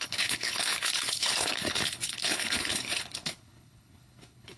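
Foil trading-card pack wrapper being torn open and crinkled in the hands, a dense run of crinkling that stops about three and a half seconds in.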